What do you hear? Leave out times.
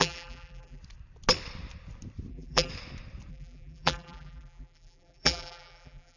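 Felling wedges in the saw cut of a beech trunk being driven with the poll of a splitting axe.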